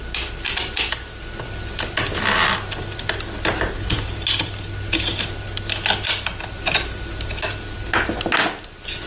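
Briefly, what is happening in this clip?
Scattered clicks, knocks and light metallic rattles of a Rotorazer Saw Platinum compact circular saw having its blade changed by hand: the tile blade is taken off and another blade fitted, with metal parts and the plastic carrying case handled. A faint steady hum lies under it.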